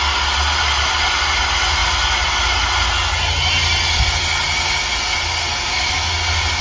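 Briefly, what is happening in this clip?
Handheld hair dryer blowing steadily, shrinking heat-shrink tubing tight over spliced wires.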